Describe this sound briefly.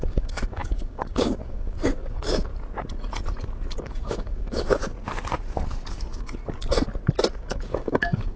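Close-miked mouth sounds of eating noodles and boiled eggs: chewing, slurping and wet lip smacks, a steady run of short irregular clicks.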